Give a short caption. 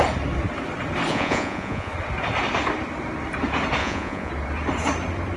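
Echizen Railway electric railcar pulling away.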